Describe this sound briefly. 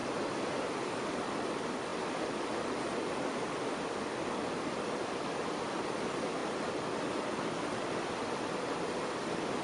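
Steady rushing noise of sea water and wind passing a moving cruise ship: an even hiss with no change and no distinct events.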